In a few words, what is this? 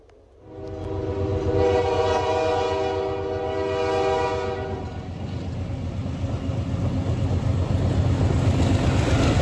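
train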